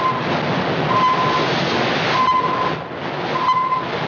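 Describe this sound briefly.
Asdic sonar pinging.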